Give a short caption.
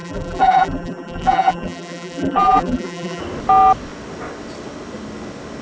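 iPhone keypad tones as a phone number is dialled: seven short two-tone beeps at an uneven, hand-tapped pace. A single sharp click comes shortly before the first beep.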